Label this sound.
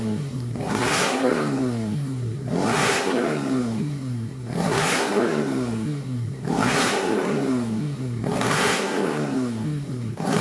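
motorcycle engine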